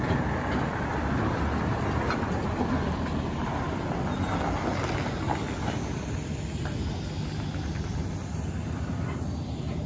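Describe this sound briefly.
Mitsubishi Fuso V10 heavy truck's diesel engine running as it pulls a loaded flatbed trailer out onto the road and past, with tyre and road noise.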